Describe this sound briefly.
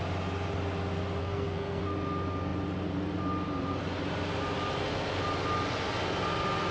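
Bobcat Toolcat 5610 utility work machine's diesel engine running at low speed.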